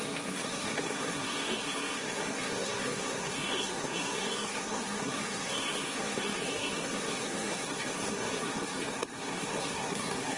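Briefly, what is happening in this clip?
A steady, dense, engine-like roar of street-stall background noise.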